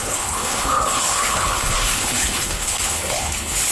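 Skewered chicken hearts sizzling on a wire grill over glowing charcoal, with a few crackles from the coals.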